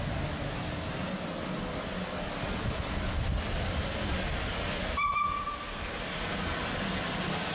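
Steady hiss of steam escaping from a standing narrow-gauge steam locomotive, with a short, high steam-whistle toot about two-thirds of the way through.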